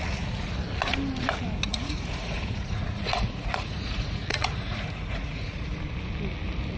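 A metal spoon clinking and scraping against the sides of an aluminium pressure cooker pot while chicken curry masala is stirred, about eight sharp clinks in small clusters, over a steady background hiss.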